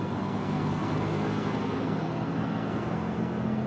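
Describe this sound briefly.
Street traffic dominated by heavy truck engines.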